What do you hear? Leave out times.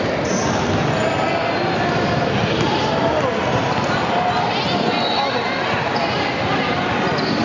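A basketball bouncing on a hardwood gym court during play, among the shouting voices of players and spectators in the gym.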